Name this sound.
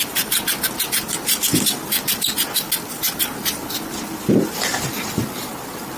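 scope dial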